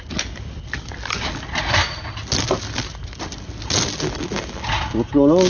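Light metallic clinking and rattling with scattered sharp clicks, in several short bursts.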